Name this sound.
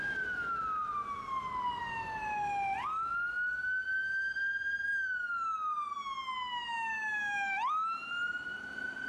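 siren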